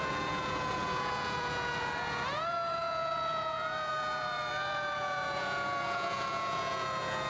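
Fire truck siren wailing: its pitch falls slowly, is swept sharply back up about two and a half seconds in, steps up again a couple of seconds later, then sinks slowly once more.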